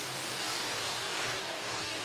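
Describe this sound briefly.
A pack of IMCA Sport Mod dirt-track race cars with V8 engines, all accelerating together on a race restart.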